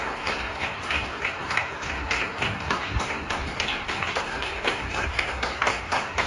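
A handful of people clapping their hands: a quick, steady patter of overlapping claps.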